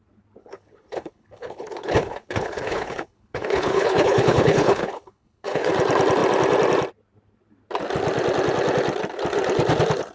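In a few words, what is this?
sewing machine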